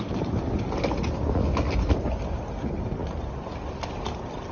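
Steady low rumble with wind buffeting the microphone and a few light clicks.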